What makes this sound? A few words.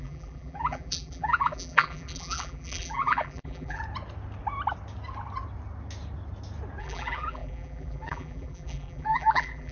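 turkey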